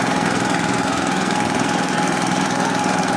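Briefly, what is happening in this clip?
Gas-engine air compressor, a Briggs & Stratton 531 cc engine driving the compressor pump, running steadily.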